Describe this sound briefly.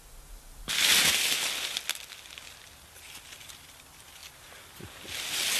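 Footsteps crunching and rustling through dry fallen leaves.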